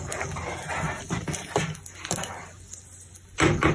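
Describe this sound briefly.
Slotted spatula stirring thick red chili sauce in a saucepan, with soft scrapes and taps against the pan.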